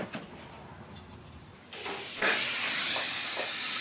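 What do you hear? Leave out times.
A Scotch-Brite pad rubbing along a magnesium welding rod in faint, scattered scrapes.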